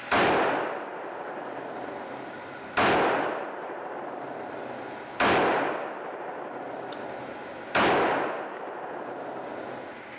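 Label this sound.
pistol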